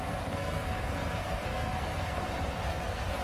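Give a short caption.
Gleaner S77 Super Seven combine running under load as it picks up swathed oats.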